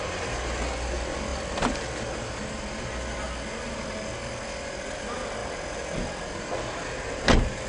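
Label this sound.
car door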